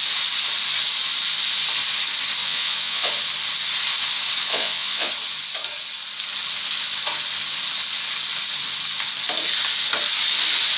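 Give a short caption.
Vegetables sizzling in oil in a frying pan, with a steady hiss. They are stirred by hand.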